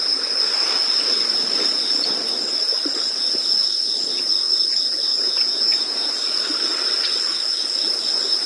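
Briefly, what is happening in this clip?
Crickets and other night insects chirping in a steady, high, unbroken trill.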